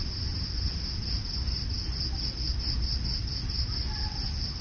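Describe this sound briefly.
Night insects, crickets, trilling continuously in a steady high-pitched pulsing chorus.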